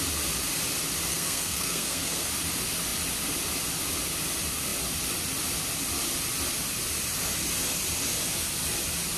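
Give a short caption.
Petit Accutrac 360-I touchless car wash spraying a car from its overhead gantry arm: a steady hiss of water jets, with a low rumble underneath.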